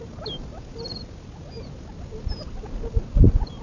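Gambel's quail calling softly, with scattered short high chirps and low clucking notes. A loud, low, muffled thump comes about three and a half seconds in.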